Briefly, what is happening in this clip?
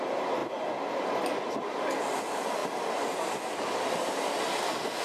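Passenger carriage of a steam-hauled train rolling into a station, heard through an open window: a steady rumble of wheels on rails with clacks over the rail joints.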